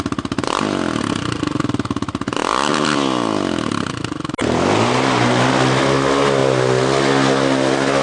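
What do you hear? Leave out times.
Quad bike (ATV) engines running, the engine note rising and falling with the throttle.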